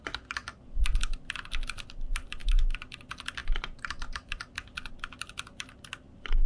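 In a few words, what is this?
mechanical keyboard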